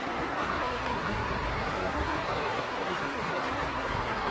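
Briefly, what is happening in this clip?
Shallow rocky creek rushing and splashing over stones, a steady water noise.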